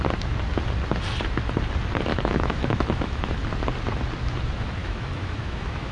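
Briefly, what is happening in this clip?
Steady rain.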